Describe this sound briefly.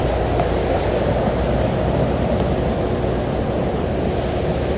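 Floodwater rushing steadily across a road, with the low hum of a truck's engine underneath that fades as the truck drives off through the water.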